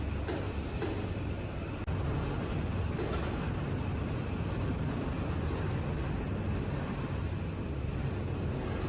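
Loud, steady rumble of factory machinery, getting a little louder about two seconds in, with a few sharp clanks about a half and about three and a half seconds in.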